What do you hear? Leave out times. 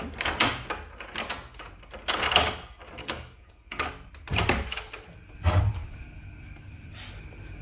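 Wooden door with a metal lever handle being unlocked and opened: a run of sharp clacks and knocks from the lock, handle and door, the last a dull thump.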